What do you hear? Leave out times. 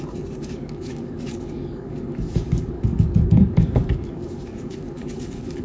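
A hand patting and pressing dry rub into raw steaks on a metal baking sheet.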